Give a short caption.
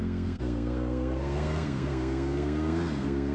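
Honda CRF150R single-cylinder four-stroke dirt bike engine running under the rider, heard from on the bike.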